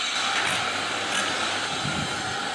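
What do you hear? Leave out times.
Steam locomotive moving off along the line, its steady hiss of steam and running noise slowly fading as it draws away.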